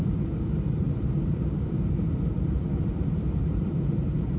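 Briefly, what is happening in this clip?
Airbus A319 jet airliner on the ground before takeoff, heard from inside the cabin.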